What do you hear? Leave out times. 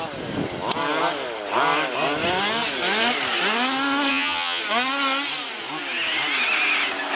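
Large-scale RC buggy's 26cc two-stroke petrol engine revving up and down over and over as it is driven hard round a dirt track.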